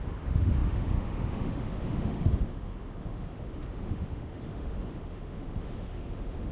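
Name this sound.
wind noise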